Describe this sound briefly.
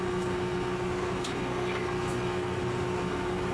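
Tigercat L830C feller buncher's diesel engine running steadily under hydraulic load, with a constant whine over the engine note, as its hydraulics push the piston out of the opened cylinder barrel.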